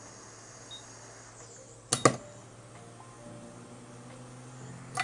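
Metal tweezers clicking sharply against the iPhone 7 logic board's metal shield, twice in quick succession about two seconds in and once more near the end, over a faint steady hum. A faint short high beep from an alarm about a second in.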